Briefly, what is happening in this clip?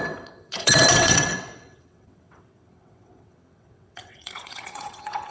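Ice cubes dropped into a tall drinking glass, clinking and ringing.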